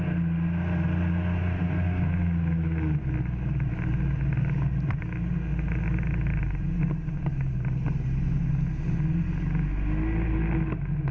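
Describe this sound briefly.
1996 Sea-Doo GSX's Rotax 787 two-stroke twin running hard under way, its pitch rising and falling several times as the throttle is eased and opened again.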